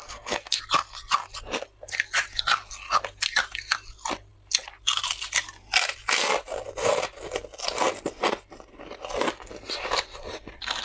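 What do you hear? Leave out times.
Close-miked biting and chewing of frozen buckwheat ice discs: a dense run of sharp, crackling crunches as the ice breaks between the teeth.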